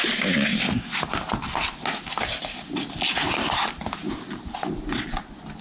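Paper pages of a printed manual rustling and crackling as they are turned and pressed flat by hand, a string of short crackles and taps that thins out near the end.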